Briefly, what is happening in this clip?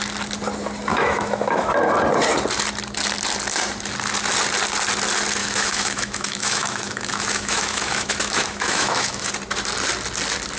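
Thin plastic packaging bag crinkling and rustling as it is handled and worked open around a power adapter, with scattered sharp clicks and taps.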